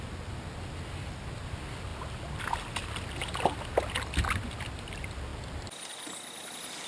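Steady low wind-and-water rumble around a fishing kayak, with a cluster of sharp splashes and clicks in the middle as a hooked white bass thrashes at the surface beside the hull. About six seconds in, the rumble cuts off into a quieter stretch with a thin, steady high tone.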